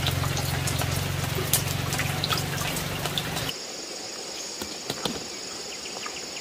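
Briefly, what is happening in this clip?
Rural outdoor ambience led by insects chirring steadily in a high band.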